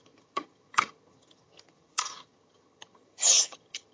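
Clear glue spurting and sputtering out of a squeezed plastic bottle into a glass bowl: a few short noisy spurts of glue and air with pauses between, the longest near the end.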